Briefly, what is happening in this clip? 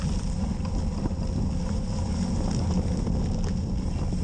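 Wind buffeting a bike-mounted action camera's microphone, mixed with the rumble of a cyclocross bike riding over grass and dirt, a loud steady low rumble.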